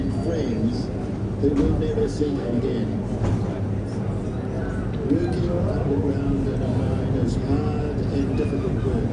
neoscenes: miners memorial in airport lounge